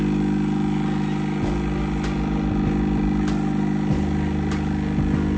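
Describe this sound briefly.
Hot air rework gun blowing on a phone circuit board to loosen the micro-USB charging port: a steady fan hum, with a few light clicks.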